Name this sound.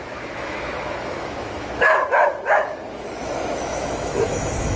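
dog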